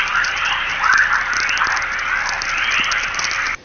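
A dense bed of small chirps and crackle with scattered sharp clicks, like a natural chorus. It cuts off abruptly just before the end.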